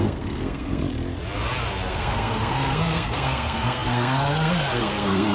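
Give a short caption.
Dirt bike engines revving hard under load on a steep climb. Their pitch swings up and down as the throttle is worked.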